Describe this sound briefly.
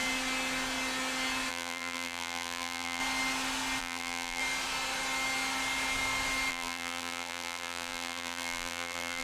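Electric heat gun running steadily, its fan whirring with a constant motor hum, as it warms a creased steel car door panel so the dent can spring back out.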